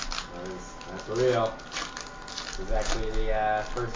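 A baseball card pack's wrapper being torn open by hand, with crinkling and tearing in short spurts, under a person's voice that is louder.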